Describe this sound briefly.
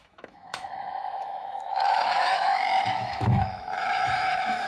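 Mickey Mouse Rev and Glow racer toy car revving.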